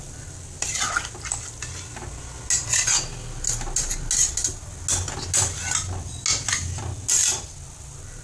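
Metal spatula scraping and clinking against a metal kadai as a watery curry is stirred: a string of about a dozen sharp scrapes and knocks starting about half a second in, busiest in the middle, stopping near the end.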